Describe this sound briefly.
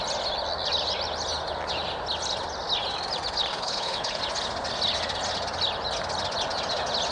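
Small birds chirping repeatedly over a steady background noise.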